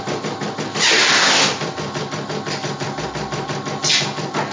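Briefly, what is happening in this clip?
CNY E900 computerized embroidery machine stitching a design, its needle running in a steady fast rhythm. A few loud, brief bursts of noise break in.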